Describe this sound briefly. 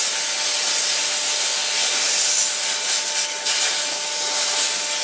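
AquaVac wet-dry vacuum cleaner running steadily with a motor whine, its hose held to a washing machine's drain-filter opening and sucking out the standing water.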